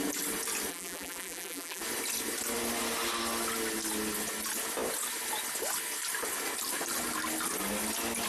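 Water splashing and bubbling in a tarpaulin fish pond, a steady watery hiss broken by many irregular sharp drips and splashes.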